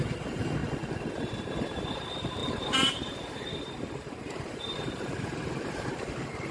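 Motorcycle engine running with road and street traffic noise during a slow city ride, with a short horn beep about three seconds in.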